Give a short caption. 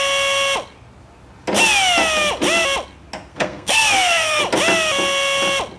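Small electric screwdriver driving the screws that hold a speaker spacer ring to a car door panel.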